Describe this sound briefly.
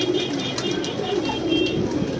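Many domestic pigeons cooing together, a continuous overlapping low cooing.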